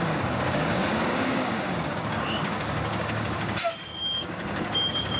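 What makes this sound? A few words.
backup alarm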